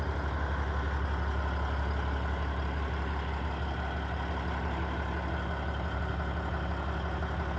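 Caterpillar 3406E inline-six diesel of a 1998 Peterbilt 379EXHD idling steadily, a low, even pulsing with no change in speed.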